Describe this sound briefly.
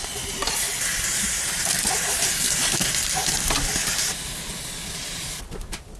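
Water poured out of a wooden vessel, splashing into a steel sink in stretches of rushing noise. Scattered light clicks and knocks of cooking work run between them.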